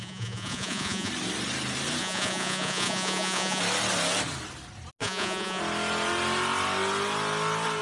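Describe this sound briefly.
Old pickup truck engines in three short clips. First a lifted Ford pickup's engine runs under load in deep mud.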